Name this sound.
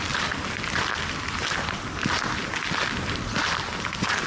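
footsteps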